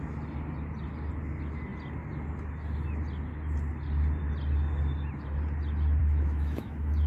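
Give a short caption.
Outdoor lakeside ambience.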